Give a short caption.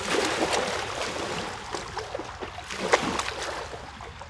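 Moving water trickling and lapping.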